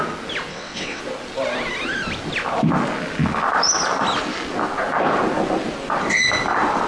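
Lawn bowl delivered onto an indoor carpet mat and rolling into the head, knocking against other bowls about two and a half seconds in with a sharp thunk and a smaller second knock. Short high squeaks follow twice later on.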